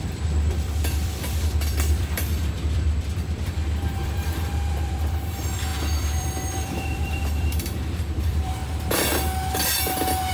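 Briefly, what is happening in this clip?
Freight train rolling by with a steady low rumble.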